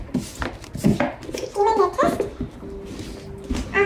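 Paperback books being set down and slid onto a wooden cabinet top, giving a series of irregular light knocks and taps.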